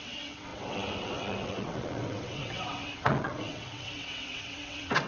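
Electric demolition hammer running steadily as it drives an earth rod into the ground, with two sharp knocks about two seconds apart.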